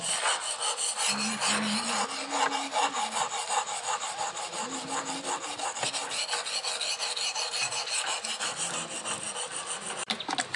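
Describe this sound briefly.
Steel knife blade, forged from leaf spring, being stroked back and forth across a wet whetstone in a fast, steady run of scraping strokes.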